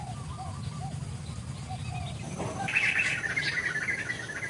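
Birds chirping: short, separate calls at first, then a fast, dense twittering from about halfway on, loudest near the three-second mark, over a low steady rumble.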